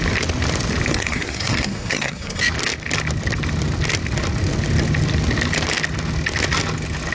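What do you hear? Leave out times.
City street traffic: motor vehicles running, with frequent sharp clicks and rattles through the first two-thirds.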